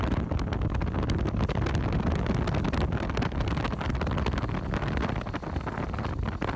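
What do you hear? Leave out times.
Heavy wind buffeting on the microphone held at the open window of a moving car, over the low rush of the car's road noise.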